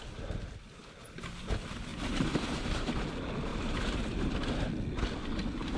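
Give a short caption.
Mountain bike rolling over a dirt trail.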